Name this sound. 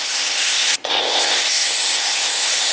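table saw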